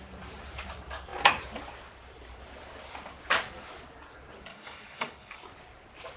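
Wooden handloom being worked, clacking: a few sharp knocks, the two loudest about two seconds apart.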